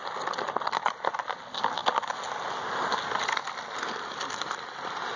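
Plastic trash can being dragged along asphalt, its base scraping the pavement: a continuous gritty scrape with many small clicks.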